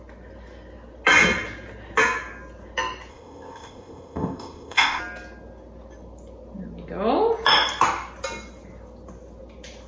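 A stirring utensil and saucepan clinking against a stainless steel mixing bowl while melted butter is stirred into wet muffin batter. About six irregular metallic clinks with short ringing; the loudest comes about a second in, with another cluster near eight seconds.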